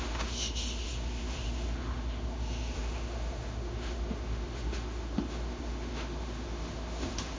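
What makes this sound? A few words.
equipment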